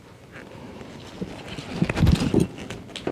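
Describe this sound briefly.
Scattered clicks and light knocks of a hand wire stripper/crimper and wire being handled on a workbench.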